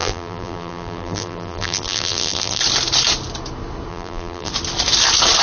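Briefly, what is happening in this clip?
Bowman baseball card packs being torn open one after another.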